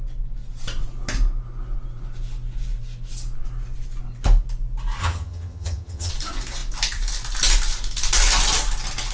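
Trading-card handling with short clicks and rustles, then a foil booster-pack wrapper crinkling loudly for a few seconds from a little past halfway as the pack is torn open.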